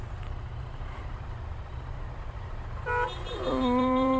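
Low, steady rumble of idling engines in slow traffic, then a vehicle horn: a short toot about three seconds in, followed near the end by a long, loud, steady horn blast.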